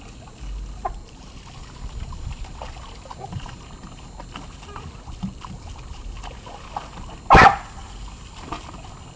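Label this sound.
dog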